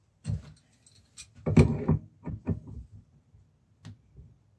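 A run of sharp metal clicks and clinks from a hand tool working the coupler nut of a torque wrench held in a vise, as the nut is screwed down and tightened. The knocks come irregularly, loudest about two seconds in, with one more click near the end.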